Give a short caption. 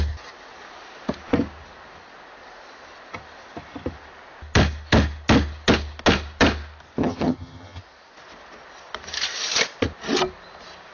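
Hammer driving nails into pine boards in several bursts of sharp, evenly spaced blows with pauses between. Between the bursts come stretches of faster, denser scraping strokes on wood.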